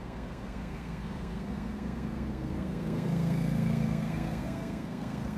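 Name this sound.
traffic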